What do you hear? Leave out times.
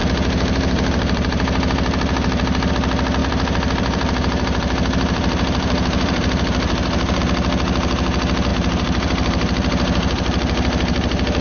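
Power hammer fitted with custom dies running continuously, striking a sheet-metal panel in a rapid, even stream of blows to form a bead line, with a steady hum from the machine underneath.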